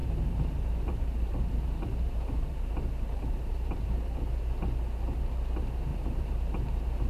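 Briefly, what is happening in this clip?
Steady low rumble of a car driving on a wet road in heavy rain, heard from inside the cabin.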